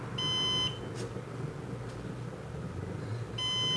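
Synology NAS alarm beeping: two high, steady beeps about half a second long and a little over three seconds apart, the warning that its SSD cache has gone degraded after the drive swap.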